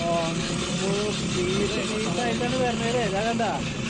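A person's voice talking over a steady background hiss.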